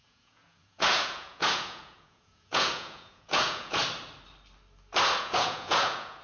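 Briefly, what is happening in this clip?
Pneumatic coil nailer firing nails into a wooden pallet: twelve sharp shots, three in quick succession.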